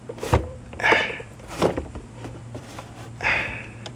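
Plastic center-console trim being handled and worked loose around the shifter boot: a sharp knock about half a second in, then three short rasping scrapes.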